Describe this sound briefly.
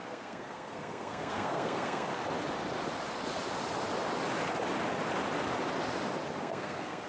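Small waves breaking and washing up a sandy beach.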